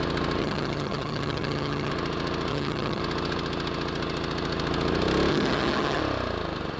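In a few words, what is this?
small gas engine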